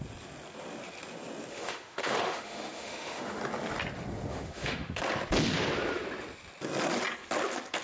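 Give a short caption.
Skateboard flatground tricks on asphalt: urethane wheels rolling, tails popping and the deck clacking and slapping down again and again.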